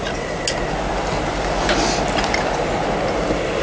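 Steady soundtrack hiss with a few faint, irregular clicks of cutlery against china plates.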